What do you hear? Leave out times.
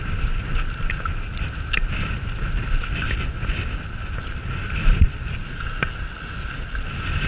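Mountain bike rolling fast over a bumpy grass track: steady tyre and wind rumble on the microphone, a steady high whir, and sharp knocks and rattles as the bike hits bumps, several of them loud.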